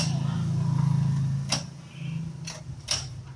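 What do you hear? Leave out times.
Mechanic's hand tools working on metal car parts, giving irregular sharp clicks, clinks and knocks.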